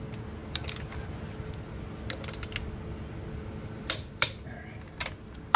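A handful of sharp metal clicks at irregular intervals, most of them in the second half, from a hand torque wrench being worked on a lug nut and lifted off its socket. A steady low hum runs underneath.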